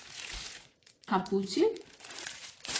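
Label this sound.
plastic bag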